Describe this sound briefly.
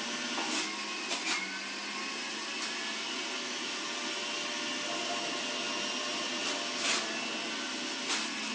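Electric centrifugal juicer starting up.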